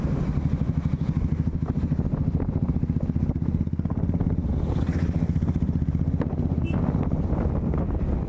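Motorcycle engine running steadily at road speed, a low drone with a fast even pulsing.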